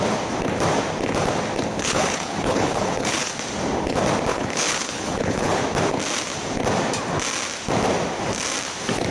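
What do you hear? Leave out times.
Aerial fireworks bursting one after another, with dense crackling and sharp pops throughout.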